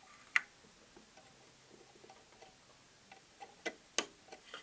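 Steel tweezers clicking and tapping against the metal thread guides of a Brother 1034D overlocker during threading. One click comes about half a second in, then a quick run of sharper clicks near the end.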